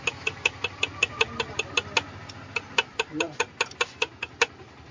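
Bajaj Pulsar 150 connecting rod being rocked up and down by fingertips in the opened engine, knocking with a rapid metallic clicking, about four or five clicks a second. The click means the rod has up-and-down play, which the mechanic treats as a sign that the connecting rod has to be replaced.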